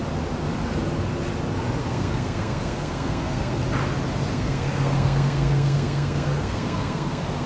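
Steady outdoor background noise with a low droning hum that grows louder in the middle and then eases off.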